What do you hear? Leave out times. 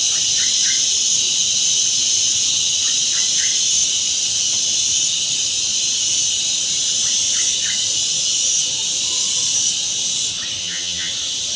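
Steady, dense insect chorus in the forest, with a few faint short chirps.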